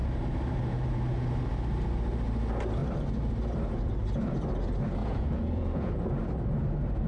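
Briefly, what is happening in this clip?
Small plane's piston engine and propeller running at approach power, heard inside the cockpit during final approach with full flaps.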